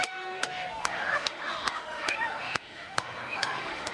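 Crowd voices with a steady beat of sharp strikes, about two and a half a second.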